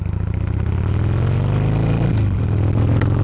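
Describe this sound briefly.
Motorcycle engine accelerating.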